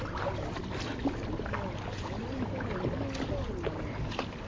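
Kayak paddling on lake water: paddle blades dipping and splashing in short scattered strokes, with faint voices of other people in the background.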